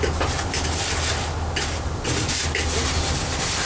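Hands working at a lawn mower engine with a rag: a string of irregular short rustles and scrapes, over a steady low hum.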